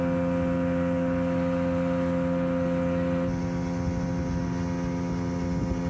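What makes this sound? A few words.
outboard motor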